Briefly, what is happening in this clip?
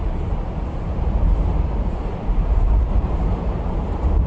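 Loud, steady low rumble of road traffic on the bridge deck overhead.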